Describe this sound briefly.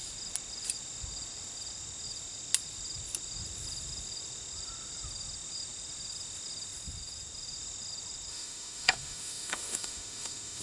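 Steady chorus of insects in a grassy field: a fast, even, high-pitched pulsing trill that runs without a break. A few sharp clicks and low knocks stand out over it now and then.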